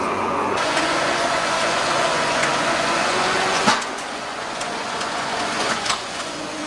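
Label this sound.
gas torch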